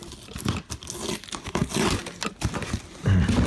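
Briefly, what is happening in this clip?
Packing tape being peeled and ripped off a cardboard box in several irregular pulls, with the cardboard rustling.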